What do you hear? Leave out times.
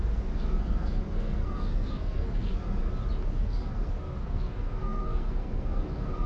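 Steady traffic noise with a heavy low rumble, a faint wavering whine and scattered short high chirps over it.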